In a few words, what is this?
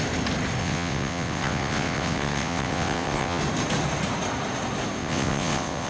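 diesel locomotive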